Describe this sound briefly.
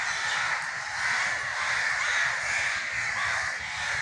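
A flock of crows cawing continuously, many calls overlapping without a break.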